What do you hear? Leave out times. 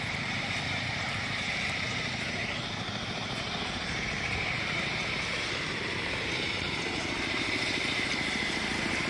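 Kamov Ka-32 coaxial-rotor firefighting helicopter hovering and flying close by, its rotors and turbines making a steady, loud noise.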